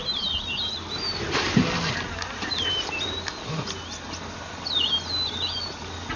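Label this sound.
bird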